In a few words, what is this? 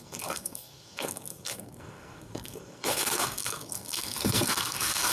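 plastic wrap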